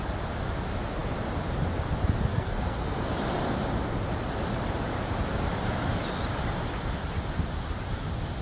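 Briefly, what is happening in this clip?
Low surf breaking and washing up the beach, with a flock of seabirds calling.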